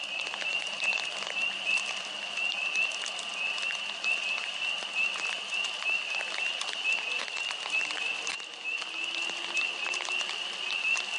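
A frog chorus calling steadily, a high, even run of rapid peeps with no break, with scattered sharp ticks of rain dripping throughout.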